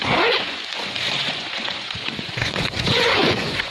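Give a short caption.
Rustling and crinkling of a woven plastic sack and dry leaves as the sack is handled and brushed through the undergrowth, with three louder swishes.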